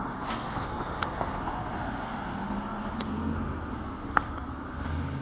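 Road traffic on a city street: a steady wash of passing-car noise, with a low engine hum coming in about halfway through and one sharp click near the end.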